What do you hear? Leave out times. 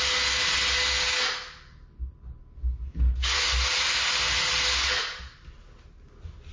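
Cordless drill boring two handle holes through a cabinet door guided by a drilling jig.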